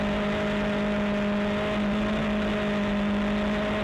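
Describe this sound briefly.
Aprilia Tuono sport bike engine running hard on track, heard from the saddle over heavy wind rush.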